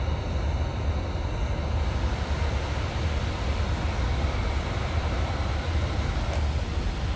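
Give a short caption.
Handheld electric heat gun running steadily.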